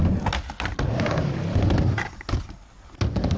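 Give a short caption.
Skateboard wheels rolling across a plywood mini ramp: a rumble that swells and fades with each pass, with sharp clacks as the board and trucks hit the ramp and coping.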